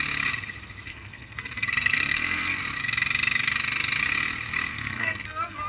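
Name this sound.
ATV engine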